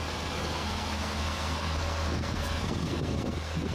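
Chevrolet Impala's engine and drivetrain running in drive on jack stands, the wheels off and the brake discs spinning freely: a steady low drone. Irregular thumps and rustles come in over the second half.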